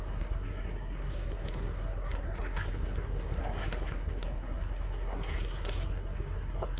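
Hands dabbling and scooping in shallow water at a stony shore: small splashes, drips and trickles, most between about a half and five and a half seconds in, over a steady low rumble.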